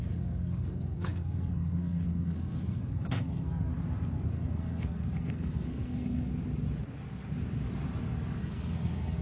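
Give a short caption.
Insects chirring steadily in the background over a low rumble.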